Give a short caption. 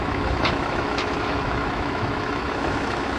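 Diesel engine of a wheeled excavator running steadily, with scattered metal clanks and knocks as the machine works on the track.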